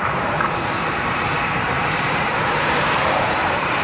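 Jet airliner engines running, a steady rushing noise with a thin high whine that swells a little about three seconds in.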